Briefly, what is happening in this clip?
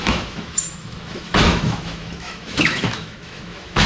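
About ten sharp knocks and bangs at irregular intervals over a steady low hum, like doors or hard objects being shut or set down.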